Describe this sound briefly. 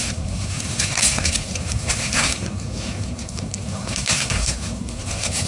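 Plastic bubble wrap crinkling and rustling as it is handled and slit open with a box cutter, with a few sharp clicks and crackles scattered through it.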